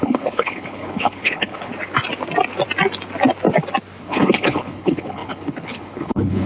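Horses' hooves stepping and shuffling on leaf-strewn ground: a run of irregular knocks and scuffs over the low hum of an old film soundtrack. A little over six seconds in, the knocks stop and a steadier, louder hum takes over.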